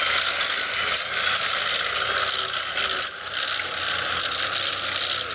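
Light tracked armoured vehicle driving across grass, its engine running and its tracks rattling, as a steady, fairly loud noise.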